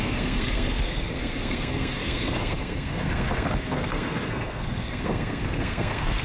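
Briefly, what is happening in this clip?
Wind rushing over the microphone of a helmet- or bike-mounted action camera on a mountain bike descending a dirt trail at speed, with a deep buffeting rumble, tyres running on loose dirt and the bike's rattles.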